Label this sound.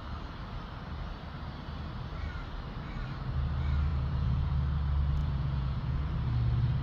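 traffic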